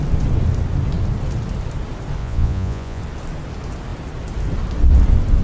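Steady rain falling, with a low rumble that swells near the end, typical of distant thunder.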